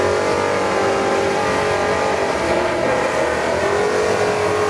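Car engine held at high revs during a burnout, the rear tyres spinning in place and smoking on the drag-strip start line. The revs stay high and steady throughout, sagging slightly midway before rising again.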